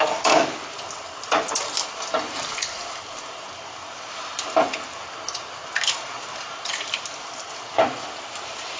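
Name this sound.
kitchen scissors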